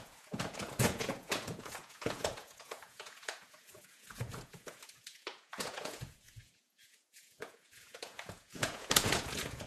Charcoal placed into a makeshift recording bed/pallet with a fabric for dampening. Recorded with ZoomH5 at 96Hz. Raw file recordings with a bit of noise reduction.